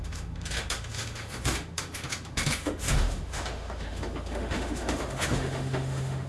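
Irregular clicks, rattles and knocks of a front door's brass deadbolt and knob being handled and turned.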